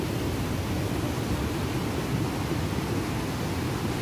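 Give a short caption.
Cold lahar, a fast flood of mud, sand and stones, rushing down a river channel: a steady, loud rushing noise heaviest in the low end, with no separate knocks from the stones.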